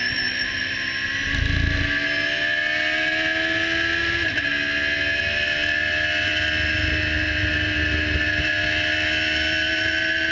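Radical SR3 1500's high-revving Suzuki Hayabusa-based 1500 cc four-cylinder engine at full throttle, heard from the cockpit. The pitch climbs out of a corner, drops sharply at an upshift about four and a half seconds in, then climbs again to another brief drop near the end, with wind and road noise underneath.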